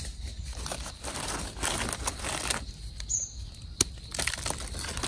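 Dry leaf litter and twigs rustling and crackling in irregular bursts, with a few sharp snaps.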